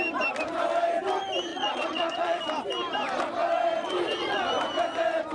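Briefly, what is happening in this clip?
A large, loud crowd of football fans, many voices calling out at once and overlapping with no break.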